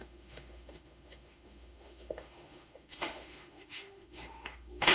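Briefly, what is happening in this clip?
Wooden spoon stirring pancake batter in a plastic mixing bowl: faint scraping.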